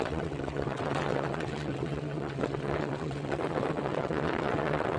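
Off-road vehicle's engine running at a steady pitch while driving, with wind noise on the microphone.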